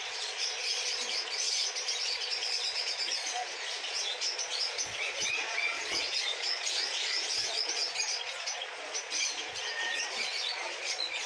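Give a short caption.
Steady chatter of many small caged birds chirping at once, a dense chorus of overlapping high chirps.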